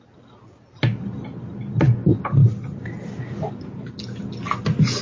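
A run of faint, short clicks and taps, a few every second, over a microphone's hiss that switches on suddenly about a second in.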